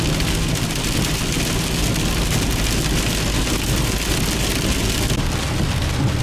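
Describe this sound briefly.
Heavy rain falling on a car's roof and windshield, heard from inside the moving car, with a steady low engine and road hum underneath.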